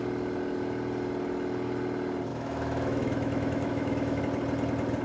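Air compressor running steadily. About two seconds in its tone changes, and it runs slightly louder after that.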